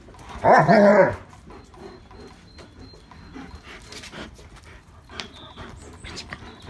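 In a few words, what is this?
dog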